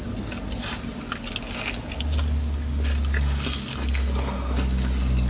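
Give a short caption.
Someone biting into and chewing a taco dipped in consommé, with small wet mouth and handling sounds over a low steady hum.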